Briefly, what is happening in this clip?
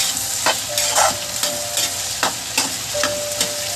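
A spoon scraping and clicking against a steel kadhai as okra, potato and onion pieces are stirred to coat them in salt and turmeric.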